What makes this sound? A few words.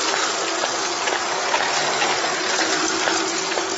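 footsteps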